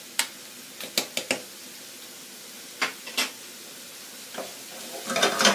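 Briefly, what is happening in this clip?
A spoon stirring chicken gizzards in an aluminium saucepan: scattered taps and scrapes against the pot over a steady low hiss.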